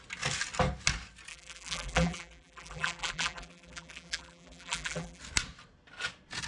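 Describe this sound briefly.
Thin, rusty sheet-metal heat shields being pried and torn off a Honda CR-V's stock catalytic converter with a hand tool: a busy run of irregular metallic clinks, scrapes and rattles.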